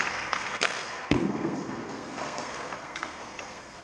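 Hockey skate blades scraping on rink ice. About half a second in comes a sharp crack of stick on puck, and half a second later a loud thud that rings on in the arena's echo.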